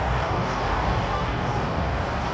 evening city ambience from the highest point in the city